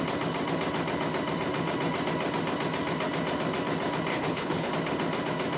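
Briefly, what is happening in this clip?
Computerized embroidery machine stitching a test design, its needle running at a steady fast rate.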